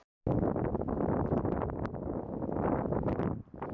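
Wind buffeting the camera microphone outdoors: a loud, uneven rumble that cuts in abruptly about half a second in and eases shortly before the end.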